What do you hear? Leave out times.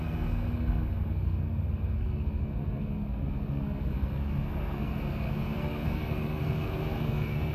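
A vehicle engine running at steady revs under way.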